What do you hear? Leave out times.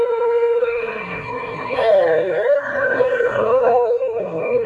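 Basset hound howling: a long run of drawn-out howls, each starting high and sliding down to a held note. Lower human voices join in underneath.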